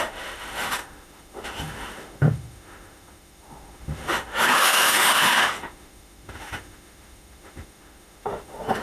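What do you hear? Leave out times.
Carbon wing joiner tubes sliding through the sleeves of a foam flying-wing's centre section, the foam parts rubbing and scraping on a wooden workbench.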